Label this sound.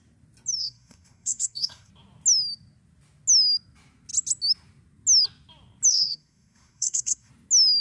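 sunbird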